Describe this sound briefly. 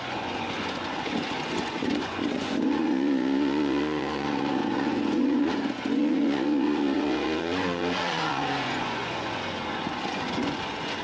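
Husqvarna TE300 two-stroke dirt bike engine being ridden hard, revving up and dropping back again and again as the throttle is worked and gears change.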